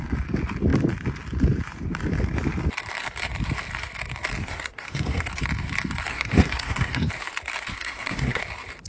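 Hand-crank manual coffee grinder grinding coffee beans, with wind gusting on the microphone.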